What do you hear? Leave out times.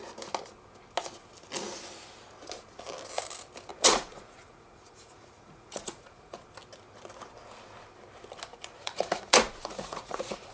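Hands handling a cardboard retail box: rustling, scraping and tapping of card, and tape and sticker seals being picked and peeled.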